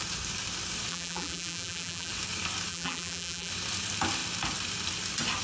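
Shrimp, green chile, onion and garlic sizzling in olive oil in a nonstick frying pan, stirred with a spatula that gives a few sharp clicks against the pan.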